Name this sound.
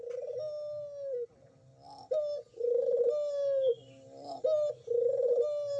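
dove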